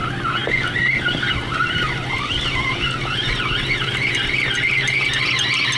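Spinning reel being cranked against a hooked fish, its gears giving off a continuous warbling whine that rises and falls over and over with the turns of the handle, over a steady low hum.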